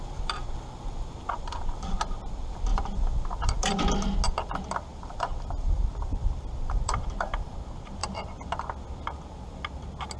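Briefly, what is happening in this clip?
Wrench working the carburetor mounting bolts on a Farmall H tractor: irregular metal clicks and ticks as the bolts are tightened, coming in small bunches with gaps between.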